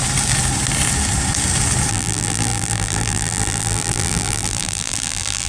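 Steak searing in a very hot cast iron skillet with peppers: a steady sizzle, with a couple of sharp clicks early on, swelling louder near the end.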